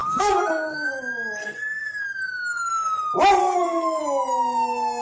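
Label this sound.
siren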